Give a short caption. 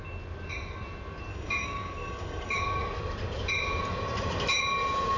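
Cab-car-led Amtrak California bi-level passenger train rolling past close by.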